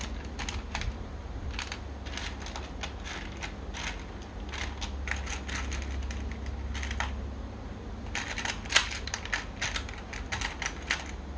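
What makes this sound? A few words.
plastic toy parts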